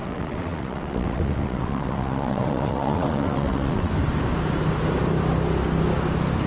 Traffic Sound, On the coast, Sound of the waves
Zoom H2n MS +XY